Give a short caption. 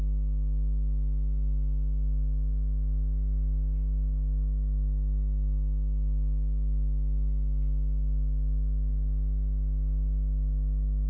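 Steady low electrical mains hum: a deep, unchanging buzz with a few higher overtones.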